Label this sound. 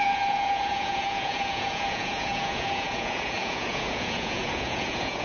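passing train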